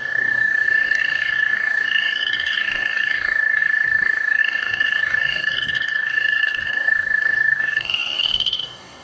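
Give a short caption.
A loud night chorus of frogs and tree frogs.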